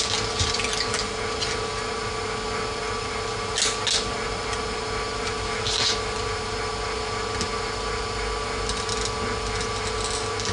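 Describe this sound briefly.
Hands handling an iPhone 3G front frame and its adhesive tape strips.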